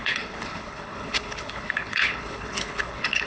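A few light clicks and ticks of metal tweezers against a toy car's metal chassis and axle while hair is picked out from around the wheel. The clearest click comes a little past the middle, with a few smaller ticks near the end.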